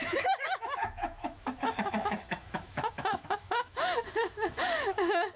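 Hearty human laughter breaking out suddenly, in rapid high-pitched bursts, trailing off into a long falling voice near the end.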